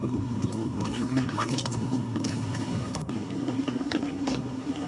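Small clicks, rustles and wet squishes of a small walleye being lifted out of the ice hole and handled, over a steady low hum.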